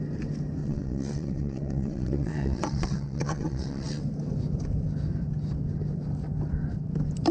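A steady low hum, with a few sharp knocks of gear on the kayak about two and a half seconds in and again near the end.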